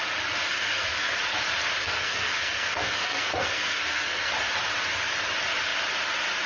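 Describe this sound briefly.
Chicken strips frying in oil in a wok, a steady sizzle that slowly eases a little, with a few sharp knocks of a knife on a wooden chopping board as garlic is crushed and chopped.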